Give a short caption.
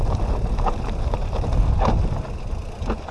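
Canyon Nerve mountain bike riding over a rocky trail: tyres and frame clattering over rocks with many sharp knocks, under a constant low rumble.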